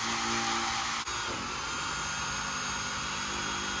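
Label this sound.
hammer drill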